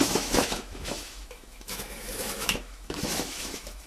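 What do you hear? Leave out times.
Hands opening a cardboard box and handling the packaging inside: an irregular run of soft scrapes, taps and rustles.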